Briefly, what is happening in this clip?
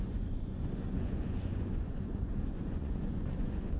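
Yamaha XSR900's 847 cc inline-three engine with heavy wind noise on the microphone.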